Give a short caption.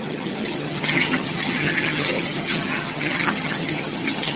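Automatic rigid box making machine running: a steady mechanical rumble with frequent sharp clicks and clacks from its moving parts as it forms small boxes.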